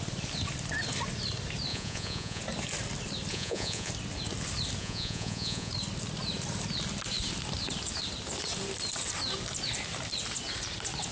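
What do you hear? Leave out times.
Puppies scrabbling and shuffling through dry leaves and twigs, giving scattered rustles and light clicks.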